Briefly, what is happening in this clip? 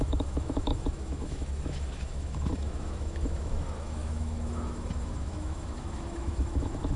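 Rustling and handling noise from a body-worn action camera, with scattered footsteps and light knocks over a steady low rumble.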